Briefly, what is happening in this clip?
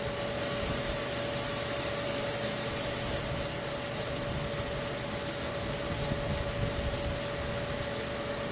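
Rupes random orbital sander running at an even pitch, its pad grinding body filler smooth on a car panel to prepare it for primer.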